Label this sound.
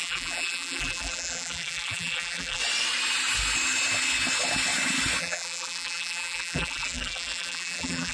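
hand mixer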